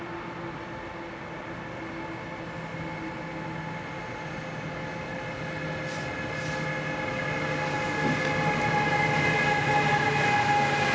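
Class 189 (Siemens ES 64 F4) electric locomotive approaching and passing at the head of a container freight train: a whine of several steady tones over the running noise of the train, growing steadily louder as it nears.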